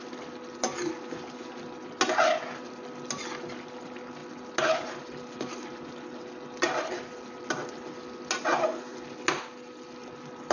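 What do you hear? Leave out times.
A metal spoon stirring and scraping chicken karahi gravy in a steel pan.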